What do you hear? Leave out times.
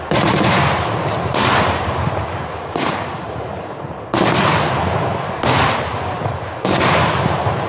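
Daytime fireworks.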